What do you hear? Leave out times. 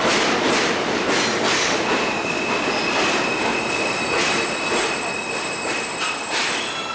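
New York City Subway R160 train pulling into a station and slowing to a stop.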